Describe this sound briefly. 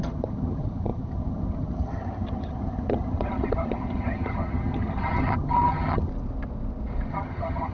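Car driving through town heard from inside the cabin: a steady low engine and tyre rumble with scattered sharp knocks and rattles.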